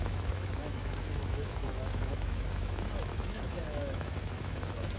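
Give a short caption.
Heavy rain pouring down and splashing on hard ground: a steady, even hiss with a low rumble underneath.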